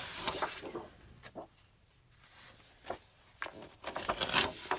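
Large sheets of 12x12 scrapbook paper being handled, sliding and rustling against each other, with a couple of light taps in between; the loudest rustle comes a little past four seconds in.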